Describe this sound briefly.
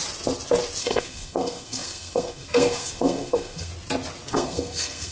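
Spatula stirring onion-tomato masala in a nonstick kadhai.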